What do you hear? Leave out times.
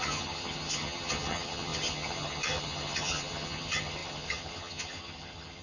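Fish and vegetable curry bubbling in a pan.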